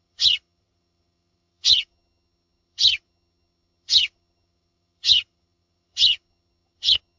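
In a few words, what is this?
bear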